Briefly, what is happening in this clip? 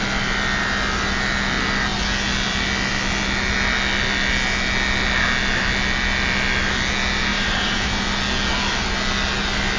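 Electric dog clipper running steadily through the coat, its head fitted with a suction hose, giving a constant hum.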